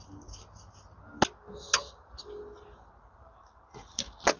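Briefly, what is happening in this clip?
Metal clinks and sharp knocks of a car side awning's metal poles and frame being handled during set-up.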